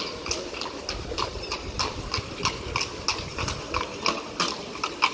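Carriage horses' hooves clip-clopping, a quick irregular run of hoofbeats, several a second.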